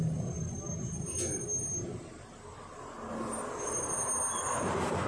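A Yutong ZK6890HGQ city bus on the move, heard from inside: engine and road rumble that jumps up right at the start and swells again about five seconds in.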